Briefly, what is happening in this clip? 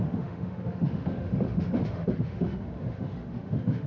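Running noise of a Talgo high-speed train heard from inside while it is moving: a steady low rumble with irregular knocks and rattles, loudest through the gangway between carriages.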